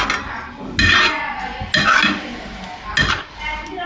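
A spoon knocking and scraping against a stainless steel mixing bowl while masala marinade is worked over fried chicken pieces. There are about five sharp, ringing clinks, roughly one a second.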